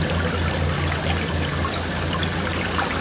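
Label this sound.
creek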